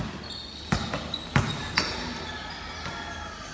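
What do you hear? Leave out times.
Basketball bouncing on the court floor during a game.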